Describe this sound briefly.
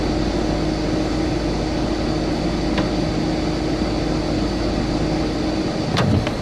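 Steady hum of a vehicle idling.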